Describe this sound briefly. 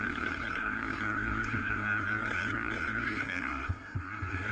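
Race quad's engine heard from onboard, held at high revs with its pitch rising and falling as the throttle is worked.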